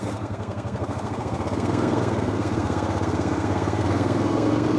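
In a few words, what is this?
motorcycle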